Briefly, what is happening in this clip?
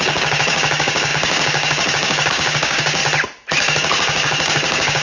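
Toy gel blaster firing full-auto in two long bursts: a rapid, even stream of shots over a steady motor whir.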